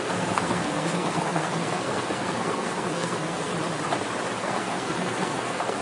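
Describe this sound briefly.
Steady rain falling, an even hiss of drops with no breaks.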